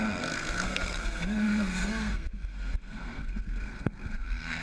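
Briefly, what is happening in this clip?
Motocross bike engine revving hard and easing off again and again as the rider accelerates and shifts, the pitch rising and falling over and over, with a steady low wind rumble on the on-board microphone.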